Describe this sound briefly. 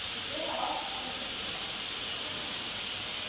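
Steady hissing background noise of a factory hall, with no distinct machine cycle or impacts standing out.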